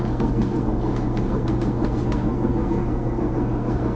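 A steady low hum, with a series of faint clicks and scrapes in the first couple of seconds as a knife is worked into the top of a pumpkin's rind.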